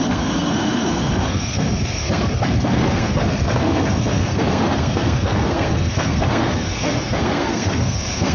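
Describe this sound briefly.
Jet funny cars' turbine engines running at full blast, starting abruptly after a faint opening: a steady high-pitched turbine whine over a loud rushing jet noise.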